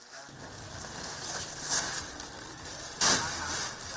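Low-level handling noise of woven plastic sacks and dried herb roots rustling as they are packed by hand, over a low steady hum, with a louder rustle about three seconds in.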